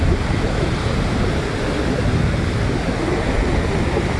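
Steady rush of rough surf and wind, with wind rumbling on the microphone.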